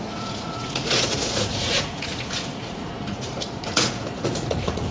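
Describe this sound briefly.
Packing tape being cut and peeled off a cardboard box, with the cardboard scraped and rustled by hand in irregular bursts and sharp little crackles.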